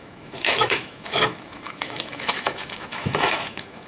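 Hands working a sticky, grainy yellow slime in a small plastic tub, giving irregular crackling and rubbing sounds. Two sharp clicks come a little under a second in.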